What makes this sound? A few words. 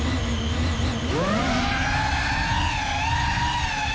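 drone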